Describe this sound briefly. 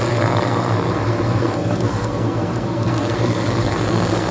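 Small electric motor humming steadily.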